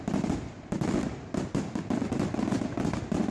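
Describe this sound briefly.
Aerial firework shells bursting in a rapid, continuous barrage, the bangs packed so closely that they run together with hardly a pause.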